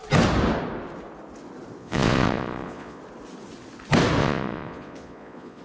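Three rifle shots from a Browning MK3 Eclipse semi-automatic rifle in .300 Win Mag, fired about two seconds apart, each very loud and trailing off in a long echo.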